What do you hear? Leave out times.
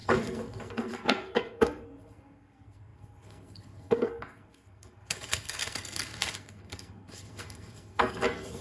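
A deck of tarot cards being shuffled by hand.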